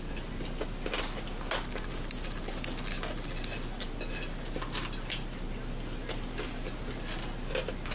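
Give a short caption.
Metal forks clinking and scraping against a bowl and a plate as two people eat, in scattered sharp clicks.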